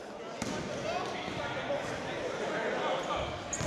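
Basketball bouncing on the gym floor, with a sharp impact about half a second in and another near the end, over a steady chatter of spectators' voices.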